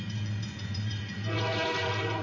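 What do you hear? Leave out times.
Air horn of an approaching EMD diesel freight locomotive sounding for a road crossing.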